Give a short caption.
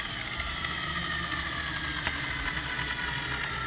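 Cordless drill turning a screw in a wall mount: a short burst of motor whine.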